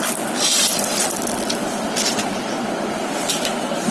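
A dried ridge gourd's papery shell crackling and rustling as it is broken open by hand, with its seeds spilling out and pattering onto a hard floor. The gourd is fully dried and holed, the stage at which its seeds are ready to save.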